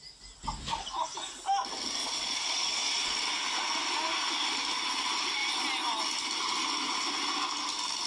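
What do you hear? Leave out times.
Voices and laughter from amateur video clips.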